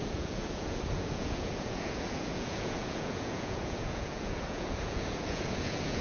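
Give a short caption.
Surf from a rough sea breaking and washing up a sandy beach in a steady rush, with wind rumbling on the microphone.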